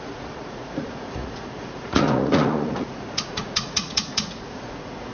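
Metal clattering as square cooking-oil tins are handled over a wide steel frying pan, followed by a quick run of about seven sharp metal clicks, over a steady background hum.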